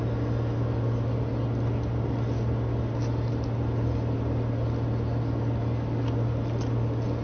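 Spaghetti being eaten: noodles sucked in and chewed, with a few faint short clicks from the fork, over a steady low hum that is the loudest sound.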